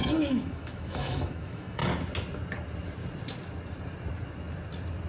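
Metal spoon clinking and knocking against metal cooking pots: a handful of separate clinks, the sharpest about one and a half seconds in.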